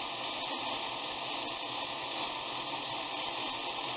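Brand-new Harbor Freight budget angle grinder with a grinding wheel, running unloaded at full speed while it rests on the workbench: a steady, hissy whir from the motor and spinning wheel, its brushes still being broken in.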